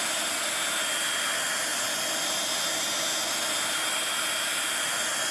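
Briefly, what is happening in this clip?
Craft heat tool (embossing heat gun) running steadily, its fan blowing hot air with a faint motor whine to dry and push alcohol ink across a card.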